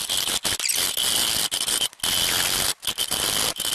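Hand file rasping across the edge of a steel skid plate clamped in a bench vise, in repeated strokes with short breaks between them, smoothing out a notch that was drilled and broken out.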